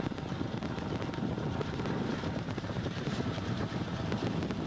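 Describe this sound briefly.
Diesel locomotives working steadily as they push a railroad wedge snowplow through snow, heard as one loud continuous drone mixed with the rush of the pacing car's road and wind noise.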